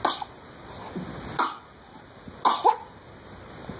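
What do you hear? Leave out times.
A feverish baby coughing.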